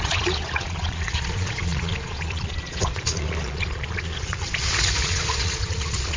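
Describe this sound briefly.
Shallow muddy pond water trickling and splashing lightly as people wade and grope through it by hand.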